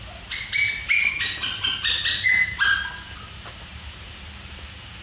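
An animal giving a rapid run of about a dozen short, high, clear calls that step up and down in pitch, stopping about two and a half seconds in.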